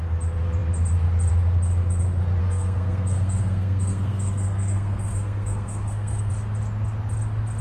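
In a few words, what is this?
hum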